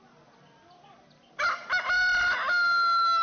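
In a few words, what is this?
rooster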